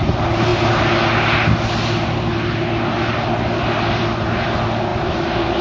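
Claas Medion 340 combine harvester running under load as it cuts and threshes wheat: a steady drone of engine and threshing machinery. Two brief thumps sound in the first two seconds.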